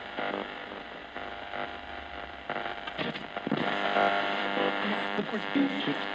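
Ghost box: a Thomson portable radio sweeping through FM stations, giving a choppy stream of hum, static and brief broken fragments of broadcast sound that change every fraction of a second.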